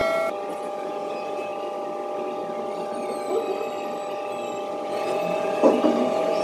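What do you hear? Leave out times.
Fast-forwarded background sound: a faint steady electrical hum made of several even tones.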